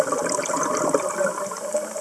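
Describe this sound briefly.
Scuba diver's exhaled breath bubbling out of the regulator, heard underwater.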